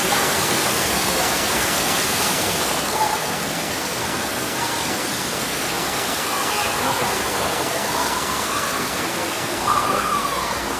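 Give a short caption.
Steady rush of falling water from a pool's artificial rock waterfall, with faint voices in the background.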